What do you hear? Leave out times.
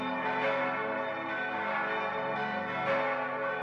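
Five swinging church bells of St. Ottilien Archabbey (bells 2, 4, 5, 6 and 8, tuned a°, c♯′, e′, f♯′, a′) ringing together in a full peal, their strokes overlapping into a steady, continuous chord.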